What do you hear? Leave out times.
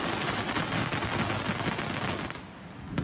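Aerial fireworks shells going off in a dense, continuous barrage of rapid bangs and crackling.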